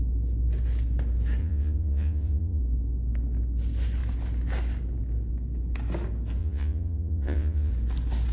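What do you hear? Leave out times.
Paintbrush scrubbing acrylic paint onto paper in short strokes, heard as brief dry swishes over a steady low hum.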